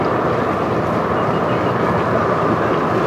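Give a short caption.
Boat engine running.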